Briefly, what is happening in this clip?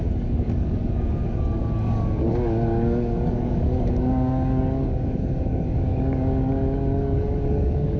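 ATV engine running on the trail, its pitch climbing several times as the throttle opens and sinking back between, over a heavy low rumble.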